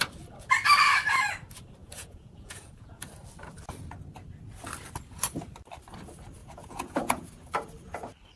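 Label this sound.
rooster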